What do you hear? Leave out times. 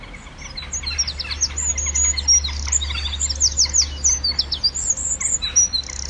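Small songbirds chirping and singing in repeated bouts of rapid high trills, over a steady low hum.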